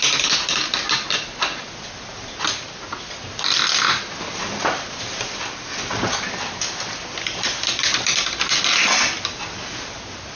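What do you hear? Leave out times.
A small spinning top built from LEGO parts, flicked into a spin and rattling and clicking as it whirls across the table.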